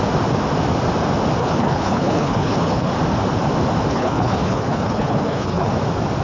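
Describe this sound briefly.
Steady wind noise rushing over the microphone at road speed, with a vehicle's drone beneath it.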